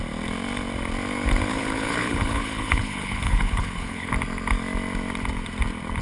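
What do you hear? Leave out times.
2001 Yamaha YZ426F's four-stroke single-cylinder engine running under way, its pitch rising and falling again and again as the throttle is rolled on and off. Wind buffets the microphone in low gusts throughout.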